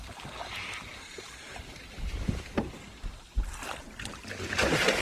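Hooked northern snakehead thrashing and splashing at the water's surface beside a boat, with the biggest splash near the end. Wind rumble on the microphone and a few dull knocks run underneath.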